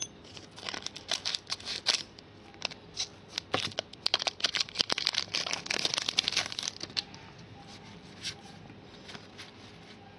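Foil wrapper of a Donruss soccer trading-card pack crinkling and being torn open, loudest from about three and a half to six and a half seconds in, then the cards inside being handled more quietly.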